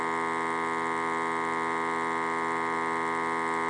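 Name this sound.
electrical hum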